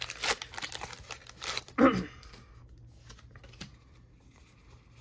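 Foil trading-card booster pack wrapper crinkling and being torn open, with one brief louder sound about two seconds in, then only faint handling ticks.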